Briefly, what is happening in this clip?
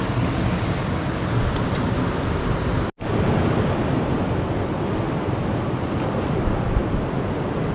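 Fast river water rushing steadily.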